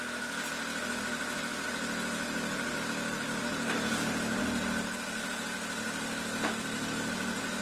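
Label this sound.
snowmobile engine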